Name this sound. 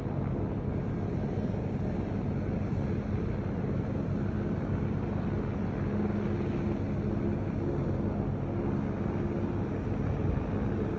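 ship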